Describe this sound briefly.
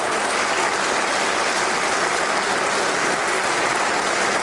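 Sustained applause from a large group of members of parliament clapping steadily in the chamber.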